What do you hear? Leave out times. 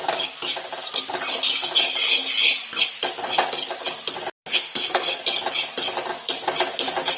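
A spoon stirring and scraping chopped onions and green chillies in a metal kadai, a dense run of rapid clicks and scrapes over the frying sizzle.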